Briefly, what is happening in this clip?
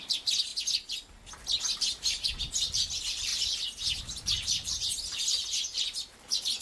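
A flock of Eurasian tree sparrows, many of them fledglings, chirping rapidly and almost without pause, with a few short lulls.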